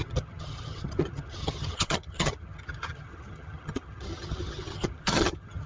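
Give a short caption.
Metal tools and battery hardware clinking and clattering while a Toyota Prius hybrid battery pack is worked on.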